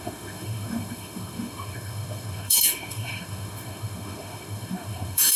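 A long-handled metal perforated skimmer clinking against a metal kadai twice, once a little before halfway and again, louder, near the end.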